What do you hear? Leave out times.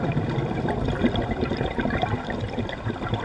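Scuba diver breathing through a regulator underwater.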